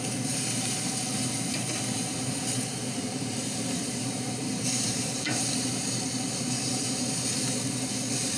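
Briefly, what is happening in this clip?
Steaks sizzling on a hot grill grate.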